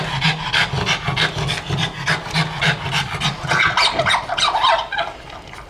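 French bulldog panting hard, quick noisy breaths about three to four a second, easing off near the end.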